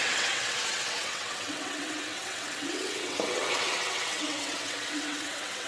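Chicken biryani masala sizzling in oil in a steel pot. The hiss swells near the start and again about three seconds in as a spoon stirs it, with a small spoon click at that second swell.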